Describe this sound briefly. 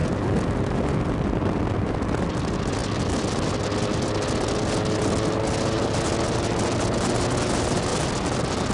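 Tiger kit sports car's engine running at road speed, with heavy wind and road noise in the cockpit.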